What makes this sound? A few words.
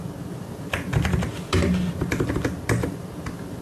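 keyboard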